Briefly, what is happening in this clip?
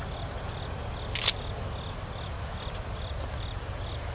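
Steady low rumble of an approaching Norfolk Southern diesel freight train, growing slightly louder.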